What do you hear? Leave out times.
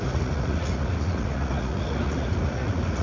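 Steady engine and road rumble of a VDL DB300 (Wright Gemini 2) double-decker bus under way, heard from inside the bus.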